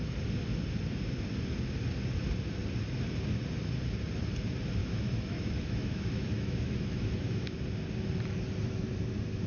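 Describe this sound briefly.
Jet airliner on its takeoff roll and liftoff, heard from inside the cabin: a loud, steady rumble of engines at takeoff power and wheels on the runway.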